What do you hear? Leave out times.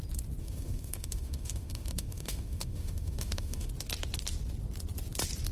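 Wood fire crackling in a fireplace: a steady stream of small sharp pops and snaps over a low rumble.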